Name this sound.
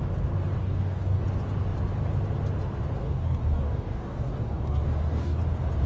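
chicks, car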